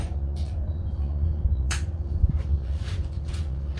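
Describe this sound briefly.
Scattered clicks, knocks and clanks of tools and metal parts being handled while taking apart the front of a VW Beetle, with a few brief louder rattles, over a steady low hum.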